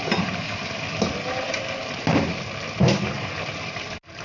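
Meat and chickpeas frying in oil in a pot: a steady sizzle with several sharp clicks and knocks, the loudest about two seconds in and again a second later. The sound cuts out briefly near the end.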